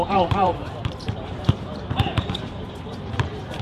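A basketball being dribbled on an outdoor hard court: a series of separate, irregularly spaced bounces. A man's shouting voice is heard in the first second.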